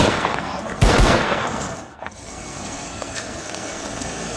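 Three gunshots: a sharp, loud bang just after the start, then two more in quick succession about a second in.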